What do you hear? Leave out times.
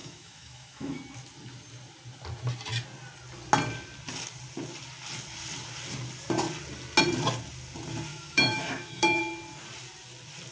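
A spatula stirs and tosses noodles in a metal kadai, striking the pan several times with sharp knocks that ring briefly, over a soft sizzle of frying.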